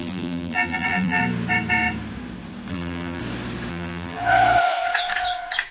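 A motor vehicle engine starts with a quick rise in pitch and runs steadily for about five seconds, with a quick series of short toots partway through. It cuts off, and a brief higher steady tone follows near the end.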